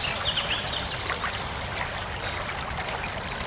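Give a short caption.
Water trickling and splashing, with scattered short high chirps over it.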